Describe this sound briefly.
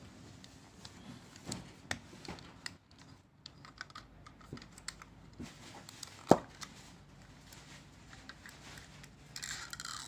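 Plastic GoPro Hero 5 Black dive housing and camera being handled and fitted together: irregular clicks, scrapes and rubbing of hard plastic on plastic, with a few sharper snaps as parts of the case are pressed into place.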